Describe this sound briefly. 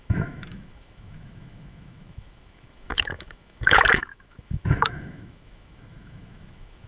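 Water noise and knocks picked up by a camera underwater: scattered clicks and taps from speargun and fish handling.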